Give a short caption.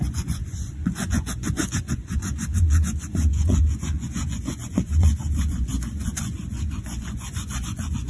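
Wax crayon scribbling on notebook paper: a faint, continuous scratchy rubbing of quick back-and-forth strokes as an area is coloured in, with soft low thuds along with it.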